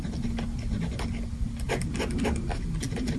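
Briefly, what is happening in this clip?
Gel pen writing on paper: faint scratching strokes.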